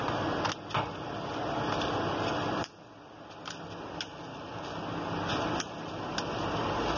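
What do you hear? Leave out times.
Plastic housing of a Vivo Y19 smartphone being pressed together by hand, giving a handful of sharp clicks as its edges snap into place.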